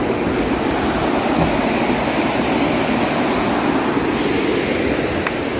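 Steady rush of the Soča river flowing over its rocky bed, with a faint click near the end.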